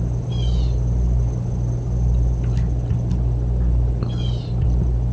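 Computer keys clicking a few times in the second half over a steady low hum, with two short, high chirps, about half a second in and again in the middle.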